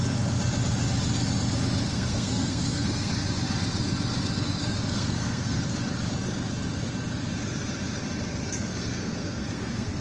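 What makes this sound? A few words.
freight train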